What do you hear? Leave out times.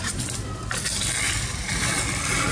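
Paper being handled by hand: an uneven crackling rustle in several stretches with sharp clicks.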